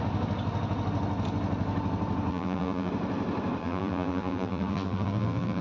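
Engine of a towed concrete mixer with a hoist running steadily, with a fast even chugging and a faint thin whine over it for the first half.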